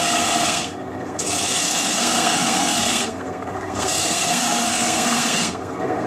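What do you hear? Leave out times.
A hand turning tool cuts a spinning spruce-pine-fir blank on a wood lathe, making a loud, steady scraping hiss of shavings coming off the wood.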